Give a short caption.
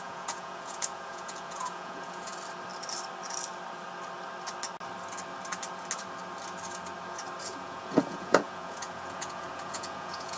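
A metal spoon scraping the seeds out of halved zucchini.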